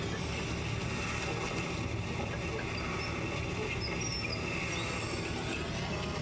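Steady engine and road rumble heard from inside the cabin of a coach bus cruising on the highway.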